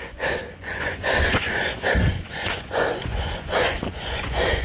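A hiker breathing hard and fast while climbing a steep trail, in a quick run of loud, gasping breaths.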